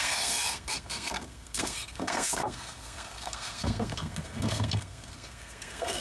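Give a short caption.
A large sheet of old paper rustling and crinkling as it is handled and folded over.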